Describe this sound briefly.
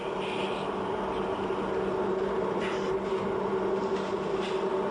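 Steel-wire scourer making machine running: a steady, even motor hum with a few faint clicks.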